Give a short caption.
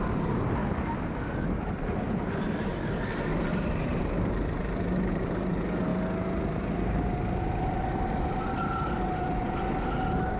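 Go-kart engine running hard, its pitch climbing slowly as the kart accelerates and dropping back, several times over, under a steady rushing noise.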